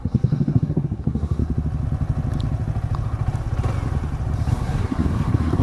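Motorcycle engine running steadily at low revs, an even beat of about ten firing pulses a second.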